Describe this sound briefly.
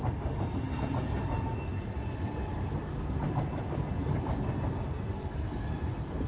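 SBB CFF FFS electric passenger trainset rolling past, a steady rumble of wheels on rail with repeated clicks as the wheels cross rail joints.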